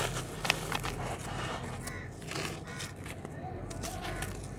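Lumps of dry red dirt crushed and crumbled by hand, with crunching, gritty crackling and bits falling into the basin. A sharp crack just after the start is the loudest moment, and another comes just under half a second in.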